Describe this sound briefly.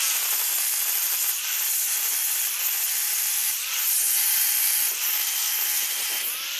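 Electric angle grinder with a 60-grit flap disc running and sanding the steel top of a welding table, lightly smoothing it after rough grinding of weld buildup. The motor's whine repeatedly dips and recovers as the disc is pressed on and eased off the metal.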